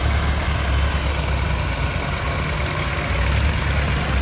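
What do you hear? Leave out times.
Busy road traffic passing close: heavy trucks and cars running by with a steady low engine rumble that swells as each vehicle goes past.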